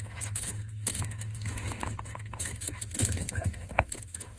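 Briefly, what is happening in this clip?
Quail pecking at feed in plastic feeder trays and wood shavings: many quick, irregular taps and clicks, over a low steady hum.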